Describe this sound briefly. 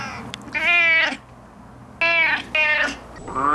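A domestic cat meowing insistently for food.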